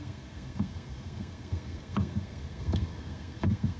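Kitchen knife slicing onion on a cutting board: irregular soft knocks of the blade meeting the board, with a few louder ones in the second half.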